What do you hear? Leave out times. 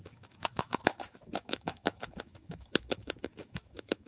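Half-roasted grey clay being bitten and chewed close to the microphone.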